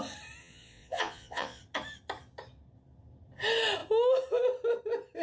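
A woman laughing: a few short breathy bursts, then a louder run of quick ha-ha pulses, about five a second, from about three and a half seconds in.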